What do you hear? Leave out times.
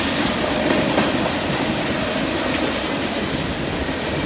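Loaded covered hopper cars of a freight grain train rolling past at speed, with a steady rumble and wheels clacking over the rail joints.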